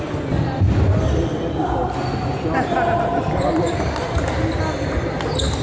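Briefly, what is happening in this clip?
Table tennis ball clicking off bats and the table in short, intermittent exchanges during rallies, over steady background chatter in a large sports hall.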